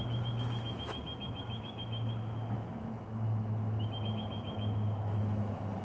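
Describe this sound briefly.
Low, steady drone of a low-flying four-engine military transport plane, taken for a C-130, swelling and easing as it passes. A bird calls over it in four bursts of rapid high chirps.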